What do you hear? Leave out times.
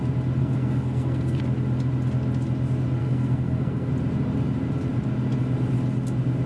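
Series 283 tilting diesel railcar (KiHa 283) in motion, heard from inside the passenger cabin: its diesel engine running with a steady low hum over a constant running rumble.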